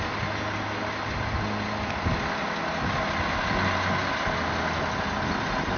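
A low engine hum that drops out and comes back every second or two, under a steady hiss.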